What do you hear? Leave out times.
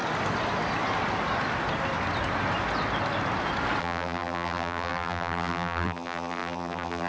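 Steady outdoor background hiss, even and unbroken, with a few faint high chirps now and then.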